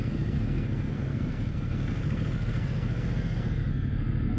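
Motorcycle engine idling close to the microphone, a low, even pulsing as the bike creeps along at walking pace. The upper hiss thins out about four seconds in.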